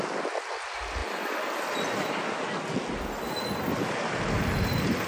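Hino heavy truck's diesel engine running and its tyres rolling as it drives down a car ferry's vehicle ramp, getting louder and deeper near the end, with some wind on the microphone.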